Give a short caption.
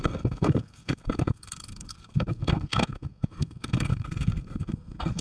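Hands working on a plastic ammo-can-style box on a workbench: a string of knocks, clicks and scrapes against the plastic.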